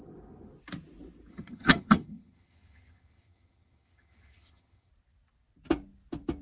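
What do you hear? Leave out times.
Small metal in-room safe being handled: its door swung open and shut and its lock worked, giving a scatter of sharp metallic clicks and knocks.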